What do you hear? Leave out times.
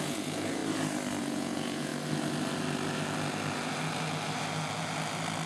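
Several flathead go-kart engines racing together on a dirt oval, blending into one steady, overlapping drone.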